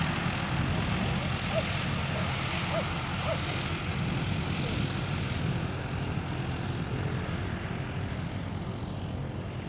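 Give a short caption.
Engine of a turbine-converted de Havilland DHC-3 Otter floatplane running at taxi power on the water, a steady high whine over the engine noise, fading gradually as the plane moves away.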